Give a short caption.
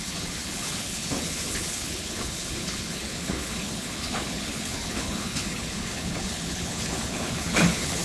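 Steady hiss of escaping steam from a standing BR Standard Class 4MT 2-6-0 steam locomotive, while a GWR Modified Hall 4-6-0 steam locomotive draws slowly in alongside.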